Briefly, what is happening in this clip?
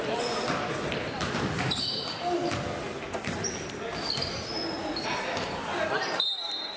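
Basketball game sounds in a gymnasium: the ball bouncing on the hardwood floor, with shouting voices, echoing in the large hall.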